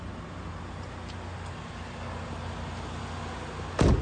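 The 2015 Nissan Pathfinder's engine idling, a steady low hum. A sharp thump comes right at the end.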